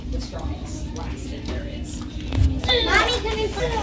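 Indistinct voices over the steady background hum of a store, with a child's voice speaking briefly about three seconds in.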